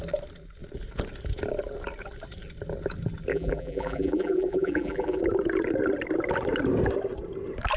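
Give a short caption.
Water gurgling and sloshing around a submerged camera, with scattered clicks and knocks.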